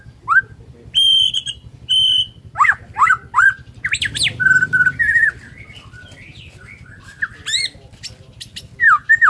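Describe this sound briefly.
Bornean white-rumped shama (murai batu) singing: a varied run of loud whistled phrases and quick sweeping notes.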